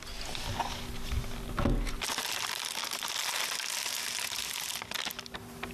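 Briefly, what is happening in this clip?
Plastic wrapper of a Tim Tams chocolate biscuit packet crinkling in repeated bursts as it is handled and opened.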